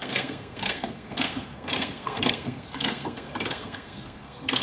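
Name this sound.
ratchet wrench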